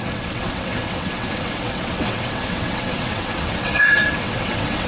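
Chili sauce and fried eggplant sizzling and bubbling steadily in a stainless steel wok. A single short metal clink with a brief ring about four seconds in.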